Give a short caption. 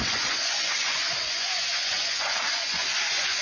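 Leaves rustling and twigs snapping as an Asian elephant pushes through dense jungle undergrowth, with a few sharp cracks.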